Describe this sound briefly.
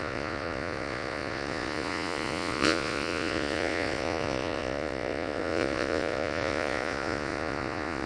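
Caterpillar 302.5C mini excavator's diesel engine running steadily as the machine digs, with three sharp knocks from the working arm and bucket.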